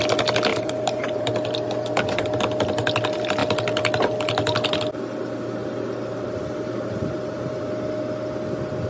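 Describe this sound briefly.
Raw eggs and milk being beaten in a plastic container.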